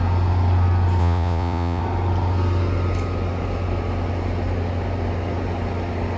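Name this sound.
commuter train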